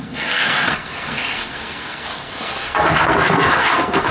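Light handling noises, then a sponge scrubbing the plastic around a toilet seat hinge: a rough, scratchy rubbing that starts about two and a half seconds in and stops suddenly near the end.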